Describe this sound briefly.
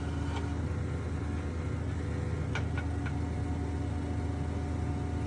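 Fraste drilling rig's engine and hydraulics running steadily while drilling a geothermal borehole. Its tone shifts slightly a couple of times, with a few faint clicks.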